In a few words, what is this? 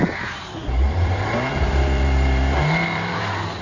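car engine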